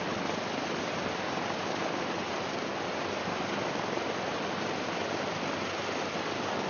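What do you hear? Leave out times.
Lockheed P-38F Lightning's twin Allison V-1710 liquid-cooled V-12 engines running steadily on a ground run, both propellers turning. The engine noise holds at an even level throughout.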